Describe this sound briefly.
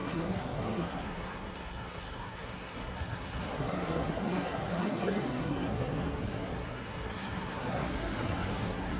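Sea waves breaking and washing over shoreline rocks, with wind buffeting the microphone.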